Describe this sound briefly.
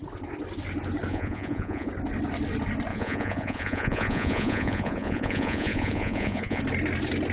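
Fuel-injected PCM 6.0L V-8 inboard of a wooden Chris Craft runabout running steadily at idle on the trailer, its wet exhaust spilling cooling water out of the transom outlets.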